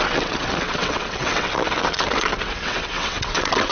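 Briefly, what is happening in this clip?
Mountain bike riding singletrack on a thin cover of snow and mud: steady rolling tyre noise with many small clicks and rattles throughout.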